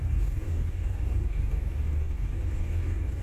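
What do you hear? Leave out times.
Alexander ALX400 double-decker bus driving, heard from inside on the upper deck: a steady low engine rumble, its note rising and falling a few times as the bus speeds up and slows.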